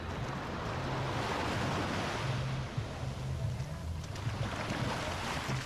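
Waves washing up on a beach, the surf swelling louder about one and a half seconds in and again later, with wind rumbling on the microphone.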